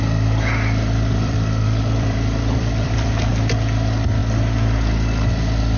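Boat's outboard motor running steadily at trolling speed, a constant low drone. A single sharp knock about two-thirds of the way through.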